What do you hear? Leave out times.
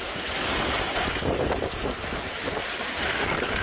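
Hurricane wind and rain: a loud, continuous rush of storm noise with gusts buffeting the microphone, swelling and easing.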